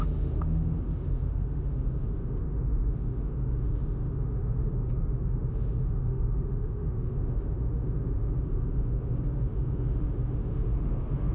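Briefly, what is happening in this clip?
Steady low rumble of a 2024 Audi A3 Sportback 1.5 TFSI on the move: tyre and engine noise from its turbocharged four-cylinder petrol engine.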